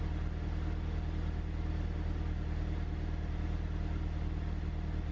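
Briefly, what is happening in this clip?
Audi TT's turbocharged four-cylinder engine idling steadily at the exhaust tips while it warms up after a cold start.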